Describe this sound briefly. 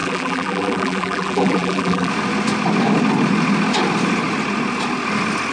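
Heavy truck engine idling steadily, with a few sharp clicks over it.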